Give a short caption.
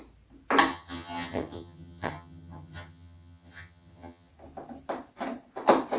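Hand Phillips screwdriver driving screws into the plastic frame of an electric pressure washer.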